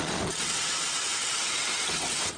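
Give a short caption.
Automatic tobacco-packing machine running in repeating cycles.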